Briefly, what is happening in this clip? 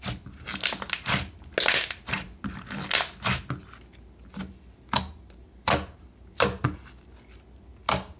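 Clear-base slime mixed with clay being kneaded, stretched and pressed by hand, giving irregular sharp clicks and pops in clusters, with quieter stretches in between.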